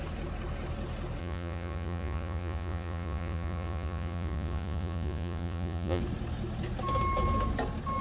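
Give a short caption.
Ford F-350 pickup's engine running at a slow crawl as the truck rolls over a shallow pipe trench.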